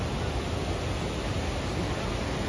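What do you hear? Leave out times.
Steady rushing of Pykara Falls, white water pouring over broad rock cascades.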